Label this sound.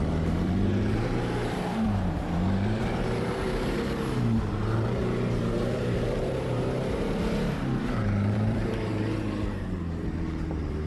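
SUV engine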